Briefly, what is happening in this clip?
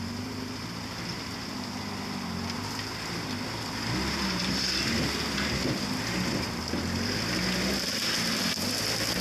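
Lada Niva's engine running as it drives off-road across grass and slushy snow, revs rising and falling and growing louder as it comes closer.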